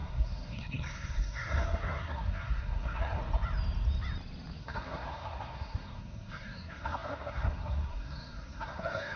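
Wild turkey gobbling again and again, each gobble a rattling burst of a second or two. Short high chirps from a small bird repeat behind it.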